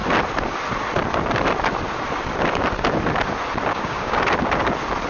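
Wind buffeting the microphone at the open door of a moving passenger train, in irregular gusts over the steady noise of the train running along the track.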